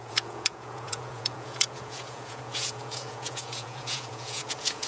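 Bare hands handling the plastic wiring tray and coil connectors on a car engine: a scattered run of small, sharp plastic clicks and rubbing, over a steady low hum.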